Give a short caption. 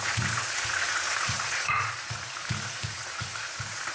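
Pieces of tongkol fish deep-frying in hot oil in a wok: a steady sizzle, broken by about ten sharp, loud pops scattered through.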